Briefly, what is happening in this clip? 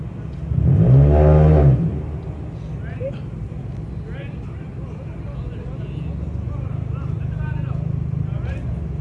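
Car engines idling side by side while staged for a street race.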